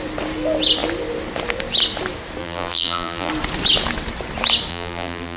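A small bird repeating one short, high chirp about once a second, with doves cooing low underneath.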